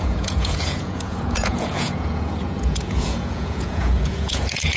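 Light metallic clicks and clinks, a few scattered and a small cluster about four and a half seconds in, over a steady low rumble: magnet-fishing gear and pulled-up nails being handled.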